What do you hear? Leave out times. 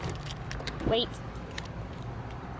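A bunch of keys jingling in the hand with scattered light metallic clicks as a car door is unlocked and opened, over a steady low rumble.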